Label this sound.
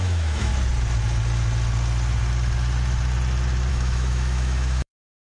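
car engine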